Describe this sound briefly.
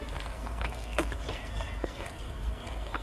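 Eating by hand: chewing, with scattered sharp clicks and scrapes as fingers mix rice and curry on a steel plate.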